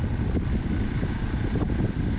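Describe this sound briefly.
Motorcycle being ridden, its engine running steadily under road and wind noise in a constant low rumble.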